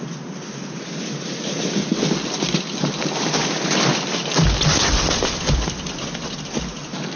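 A mountain bike approaching fast over dry leaves and dirt, its tyres crackling and crunching through the leaf litter. The noise builds to a peak of crackles and knocks as it passes close, about four and a half seconds in, then fades away.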